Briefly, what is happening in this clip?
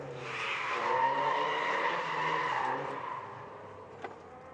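Car drifting.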